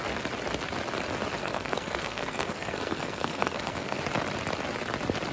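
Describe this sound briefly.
Steady rain falling.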